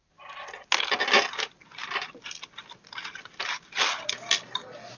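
Crackling, scraping handling noise from hands touching and moving a device close to its microphone: a dense run of irregular crackles that begins about half a second in and breaks off abruptly shortly before the end.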